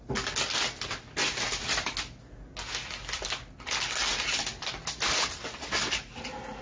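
Several bursts of rustling and crinkling close to the microphone, as of something being handled, in four clusters over about six seconds.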